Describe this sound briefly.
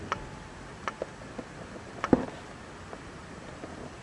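Light irregular clicks and taps of fingers handling a small cardboard blind box.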